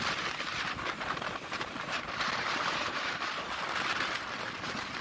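Wind buffeting the microphone over the steady road and engine noise of a moving open vehicle.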